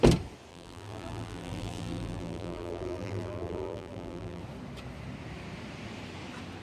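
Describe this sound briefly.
A single sharp knock.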